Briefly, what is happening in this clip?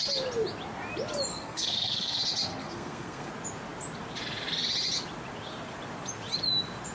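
Garden birdsong.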